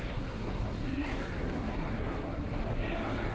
Out from the station platform to the station on the ground floor outdoor, Binaural recording, Zoom H6+ Soundman OKM II
Shanghai, China, 21 November 2013, 14:50